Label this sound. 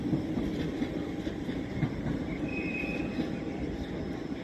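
electric locomotive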